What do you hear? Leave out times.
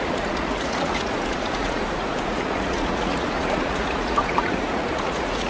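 Steady trickling, lapping water, with a few faint clicks scattered through it.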